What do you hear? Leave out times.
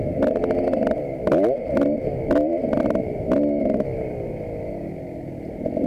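KTM 525 EXC enduro motorcycle's single-cylinder four-stroke engine ridden off-road, its pitch rising and falling constantly as the throttle opens and closes.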